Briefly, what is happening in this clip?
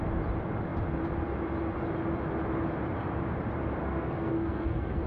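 Twin turbofan engines of an Airbus A330-300 airliner running as it rolls along the runway, a steady jet noise with a constant low tone through it.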